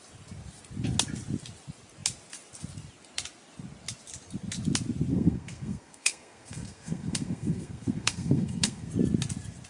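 Knives cutting and paring the peel off cassava roots by hand: scattered sharp snicks and clicks, with intermittent bursts of low rumble.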